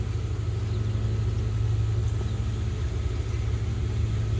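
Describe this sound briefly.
A steady low mechanical hum, like a motor running at a distance, holding an even pitch and level throughout.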